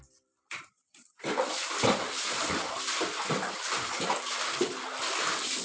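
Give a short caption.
Laundry being rinsed by hand in a plastic tub of water.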